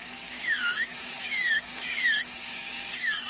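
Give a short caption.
Electric nail drill spinning a barrel bit against a fingernail, filing it down. The motor hums steadily under a high grinding hiss, and its whine dips and rises in pitch again and again.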